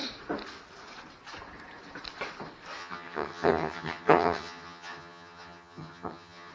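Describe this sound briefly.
Scattered knocks, clicks and rustling as a new portable generator is unpacked from its plastic wrap and cardboard, with parts handled and set down.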